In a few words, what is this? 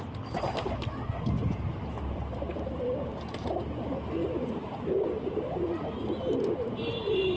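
pigeon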